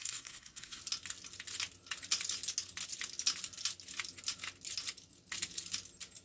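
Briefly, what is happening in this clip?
Lock-pick rake scrubbed back and forth in a padlock's keyway against a tension wrench: rapid metallic clicking and scraping of the pins in spurts, with a couple of short pauses. The lock does not open.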